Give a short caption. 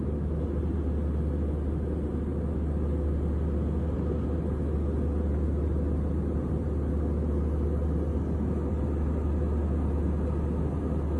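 Steady cabin drone of an Airbus A320neo airliner in flight, engine and airflow noise heard inside the cabin at a window seat. It is a deep, unchanging rumble.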